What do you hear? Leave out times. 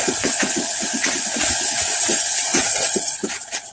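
Diced onions sizzling in hot oil, with a quick run of knife taps on a plastic cutting board as a tomato is sliced.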